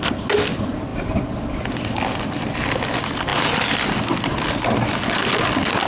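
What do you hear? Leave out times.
Printed paper food wrapper and a thin plastic bag crinkling and rustling as a takeaway packet is unwrapped by hand.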